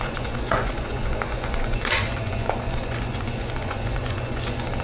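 Toppings and chorizo slices being laid by hand on a crepe in a nonstick frying pan: a few soft taps and clicks over a low, steady hum.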